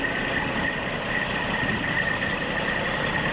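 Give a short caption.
Detroit Series 60 12.7-litre diesel in a Volvo semi truck, idling steadily.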